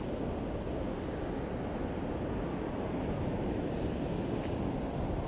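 Steady wind noise on the microphone over ocean surf.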